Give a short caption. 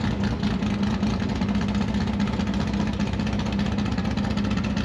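Car engines running at a steady idle.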